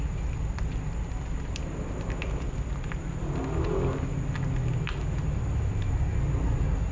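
Pan of sauce cooking on a gas burner, a steady low rumble, with a few sharp ticks, the loudest about four and a half seconds in, and a short crinkle of a plastic sauce sachet being squeezed out.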